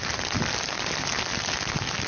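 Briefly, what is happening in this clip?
Steady rain falling on wet pavement, a dense hiss flecked with drop ticks.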